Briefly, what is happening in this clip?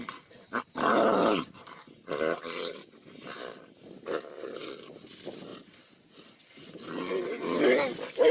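Tigers growling and snarling as they fight.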